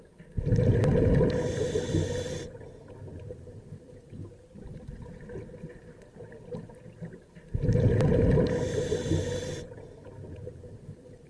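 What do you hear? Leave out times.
A scuba diver breathing through a regulator underwater.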